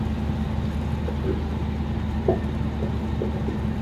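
Chicken frying in wet masala in an iron karahi over a coal fire, under a steady low mechanical hum, with a few faint clicks.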